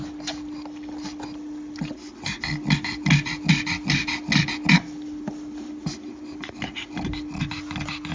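Black pug in labour panting hard and fast, about two to three breaths a second, strongest in the first half, over a steady low hum.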